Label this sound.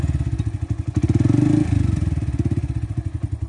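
motorcycle exhaust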